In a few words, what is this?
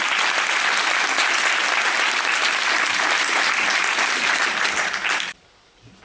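audience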